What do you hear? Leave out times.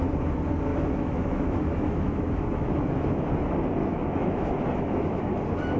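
Running sound of a JR West 201 series chopper-controlled electric train, heard from aboard motor car MoHa 200-247: a steady rumble of wheels on rail mixed with several steady tones from the drive.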